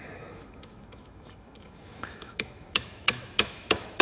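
Small hammer tapping the rear steel bolt back through a Bradley trailer coupling head and draw tube. About six light, sharp metal knocks come in the second half, roughly three a second.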